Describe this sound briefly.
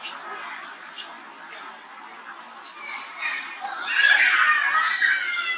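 Young macaques squeaking in short, high chirps.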